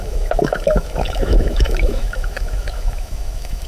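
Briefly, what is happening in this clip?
Muffled underwater sound picked up through an action camera's waterproof case, submerged in a waterfall pool: a steady dull wash of moving water with scattered clicks and knocks.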